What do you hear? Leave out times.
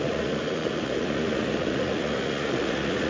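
A four-wheel-drive vehicle driving on a rough outback track.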